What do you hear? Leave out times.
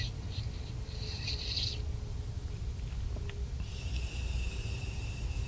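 Slow, faint breathing through one nostril at a time during alternate nostril breathing (nadi shodhana).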